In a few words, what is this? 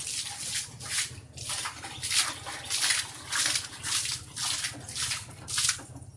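water splashing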